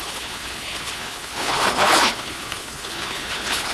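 Front zipper of a fleece hunting jacket being pulled open, a faint rasp lasting under a second about halfway through.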